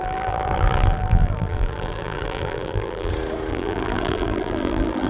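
Red Bull MBB Bo 105 aerobatic helicopter flying overhead: low rotor-blade chop under a turbine whine, with the whine dropping in pitch about one and a half seconds in.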